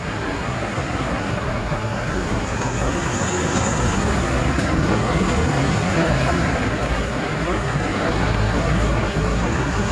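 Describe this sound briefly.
A rail vehicle running, a steady rumble that slowly grows louder, with a few brief high-pitched squeals.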